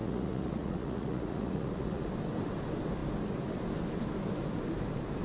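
Steady, loud rush of water pouring out through a dam's gates into the river below.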